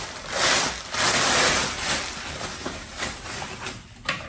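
Plastic packaging wrap crinkling and rustling in bursts as it is pulled off a vacuum mop's charging base, fading toward the end, with one sharp click near the end.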